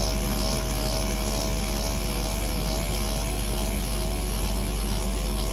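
Motorised microneedling pen buzzing steadily as it is moved over the scalp, its needles set to a depth of 1.5 mm.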